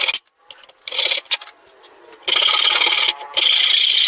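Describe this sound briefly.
Hand-held wood rasp scraping along the edge of a pallet-wood board, rounding it off in repeated back-and-forth strokes.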